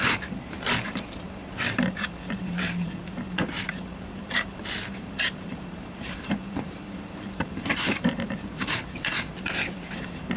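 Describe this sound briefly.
Small kitchen knife scraping the white pith from the inside of tangerine peels.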